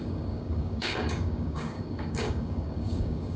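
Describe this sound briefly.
A marker drawing on paper.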